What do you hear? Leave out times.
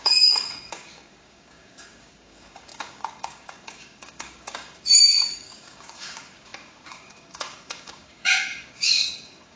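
A corella chewing and tearing at a cardboard box toy with its beak, making a steady run of small crunching clicks and crackles. Four short, loud squawks break in.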